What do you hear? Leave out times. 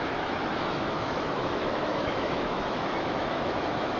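Steady rushing of a fast-flowing river.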